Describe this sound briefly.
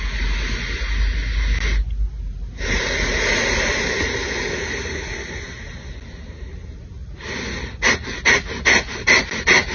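Kapalbhati breathing: a couple of long, slow breaths.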